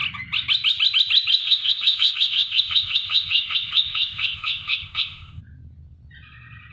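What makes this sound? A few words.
bulbul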